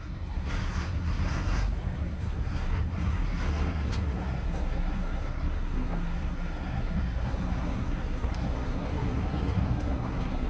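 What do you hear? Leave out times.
Heavy truck engine running steadily at a low, even pitch.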